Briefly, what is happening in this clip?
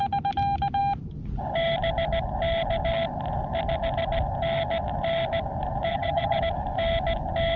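Morse code (CW) tones from a Xiegu X6100 transceiver over filtered band hiss. The other station's keyed signal plays first.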